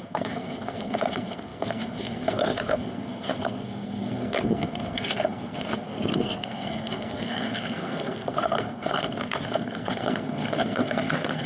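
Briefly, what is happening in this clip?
A cured fiberglass half-fairing being pried and peeled off its cardboard mold by hand.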